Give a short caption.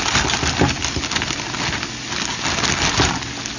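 Garlic butter sizzling in a frying pan as partly frozen broccoli florets go in.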